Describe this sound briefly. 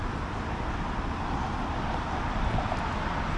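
City road traffic: a steady hiss and rumble of cars passing on the street, swelling a few times as vehicles go by.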